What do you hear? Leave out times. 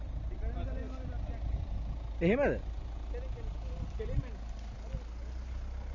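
Men's voices calling out over a steady low rumble.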